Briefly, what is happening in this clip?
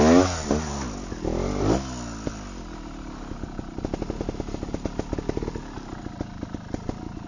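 Scorpa trials motorcycle engine on a slow technical ride, revved up and dropped back in repeated short throttle blips.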